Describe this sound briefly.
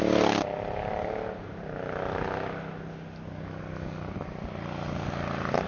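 Suzuki Boulevard M109's V-twin running through a new 2-into-1 stainless exhaust with a deep sound, its revs rising and falling several times.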